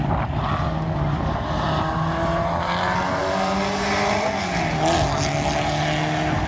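Engine of a vintage racing sports car accelerating up the hill toward the Corkscrew, its note climbing and stepping through gear changes several times.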